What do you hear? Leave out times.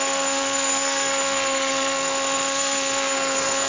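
Model airplane's motor and propeller whining at a steady pitch under a loud rush of air past the onboard microphone.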